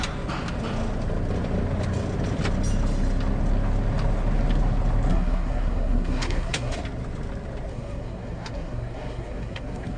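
The 1998 Toyota Toyoace's 3L four-cylinder diesel engine running as the truck drives slowly, heard from inside the cab. The engine grows louder a couple of seconds in and eases off after about seven seconds, with a few light clicks and knocks.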